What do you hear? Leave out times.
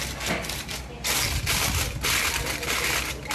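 Aluminium foil crinkling and crackling as it is folded and pressed around a large whole fish, in dense irregular crackles throughout, over a steady low hum.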